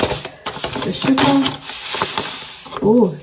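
Sugar pouring from a paper bag into a saucer: a soft, grainy hiss with a few crisp rustles of the paper bag.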